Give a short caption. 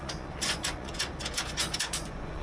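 Hammer blows on metal, a dozen or so sharp knocks in quick succession, over a combine engine running steadily.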